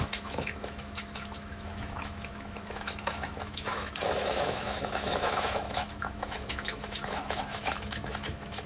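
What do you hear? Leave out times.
Crispy battered fried chicken being torn apart by hand and eaten close to the microphone: dense, irregular crackling and crunching of the fried coating, with wet tearing of the meat and chewing, over a faint steady low hum.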